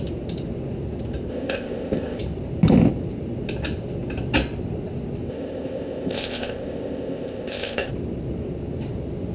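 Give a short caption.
Socket ratchet turning the flywheel nut down onto a Tecumseh HSK70 crankshaft.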